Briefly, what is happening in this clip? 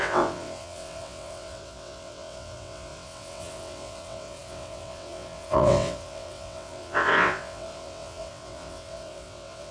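Spoon stirring and scraping through a thick pickle in an aluminium pot, knocking against the pot. A few separate knocks come first.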